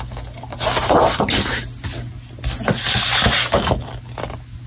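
Sheets of patterned scrapbook paper rustling and sliding against each other as they are handled, flipped over and set aside, with a few soft scrapes and crinkles.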